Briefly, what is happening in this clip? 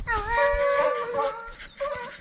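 Deer-hunting hounds baying in long drawn-out howls, one call after another, the dogs working a deer.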